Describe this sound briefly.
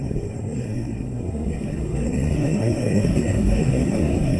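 Car driving on a paved road, heard as steady road and wind rush at a hood-mounted action camera.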